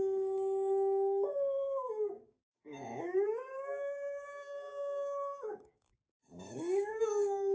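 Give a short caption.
A young dog howling.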